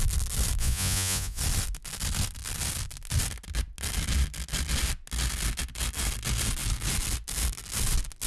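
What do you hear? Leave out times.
Velcro hook and loop strips crunching and rasping against each other right on the microphone: a loud, continuous crackling scratch broken by many short gaps.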